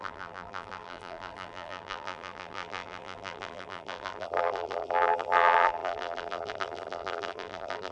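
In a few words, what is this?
train horn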